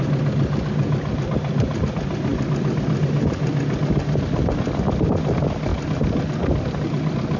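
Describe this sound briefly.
Small fishing boat's motor running at a steady low hum.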